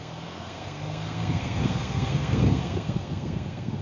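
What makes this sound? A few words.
vehicle engine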